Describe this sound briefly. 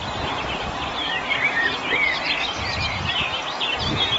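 A chorus of several songbirds singing at once, a busy mix of short chirps and warbles over a steady outdoor hiss.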